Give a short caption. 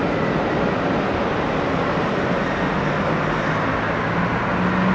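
Steady outdoor rumble of railway and city traffic as an EN71 electric multiple unit pulls away.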